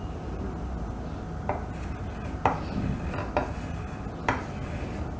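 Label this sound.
potato peeler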